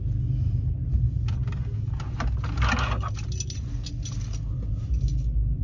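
Light metallic jingling and clicking of small metal objects, starting about one and a half seconds in and stopping near the end, over the low steady rumble of a car cabin.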